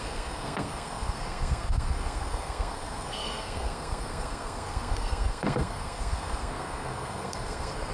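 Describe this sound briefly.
Scattered small plastic clicks and fumbling as fingers work a red T-tap wire connector into its terminal at a car tail-light housing.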